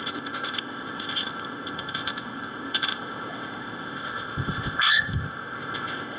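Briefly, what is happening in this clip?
Small plastic clicks and rustles as a mini figure is handled and fitted onto its red plastic display base, over a steady low hum.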